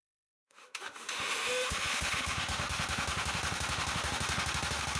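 A small engine starts up about half a second in, catches within half a second and settles into a steady, fast, even firing beat.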